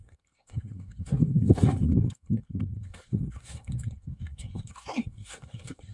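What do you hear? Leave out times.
Sea water sloshing and slapping against the hull of a small wooden boat, in uneven surges with scattered knocks.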